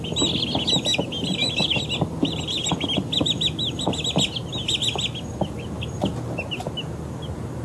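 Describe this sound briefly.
Two-week-old chicks peeping, high chirps coming in bursts with short lulls in between.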